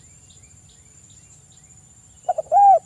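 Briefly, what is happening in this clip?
Spotted dove cooing.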